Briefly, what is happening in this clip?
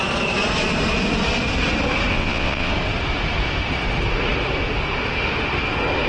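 An A-10 Thunderbolt II's twin General Electric TF34 turbofans whining as the jet passes overhead and pulls away.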